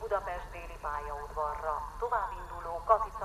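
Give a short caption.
Distant, unintelligible speech: a voice talking in short phrases throughout.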